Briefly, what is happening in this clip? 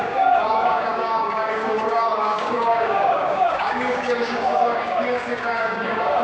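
A man speaking: a televised interview played through a TV's speaker, with the slightly roomy sound of a television heard across a room.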